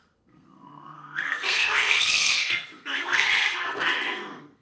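Two cats fighting: a low growl rising into a loud yowling screech, then a second long yowl about three seconds in.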